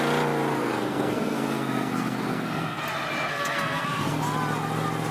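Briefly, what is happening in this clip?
Monster truck engine heard from inside the cab, revving up and falling back again and again as the truck drives and turns.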